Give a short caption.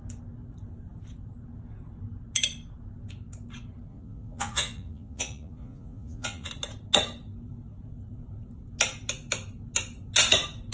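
Metal spoon clinking and scraping against a glass baking dish while spreading meat sauce.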